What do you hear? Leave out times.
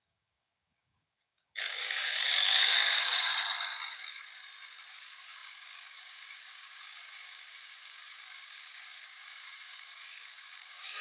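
Ryobi electric rotary polisher with a lambswool pad switched on and run free.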